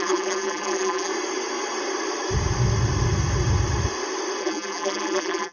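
Loud steady test noise (a hiss) played through loudspeakers for an 85 dB level calibration. About two seconds in, the low-frequency speaker is switched in for about a second and a half, adding a deep rumble under the hiss, then muted again. The noise cuts off suddenly near the end.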